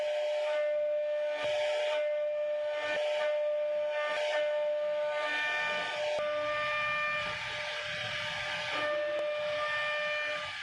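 CNC router spindle running with a steady high-pitched whine while its bit carves grooves into a wooden door panel, with a cutting hiss that swells and fades about once a second. The whine's tones shift a little about two thirds of the way through.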